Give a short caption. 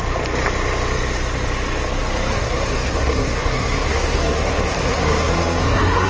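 KTM 390 Duke's single-cylinder engine running as the bike is ridden and accelerated up a road.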